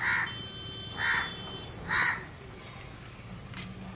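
A crow cawing three times, about a second apart, over a steady low background rumble.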